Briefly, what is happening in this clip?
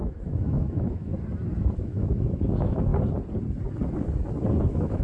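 Wind gusting across the microphone: a loud, uneven low rumble that rises and falls with each gust.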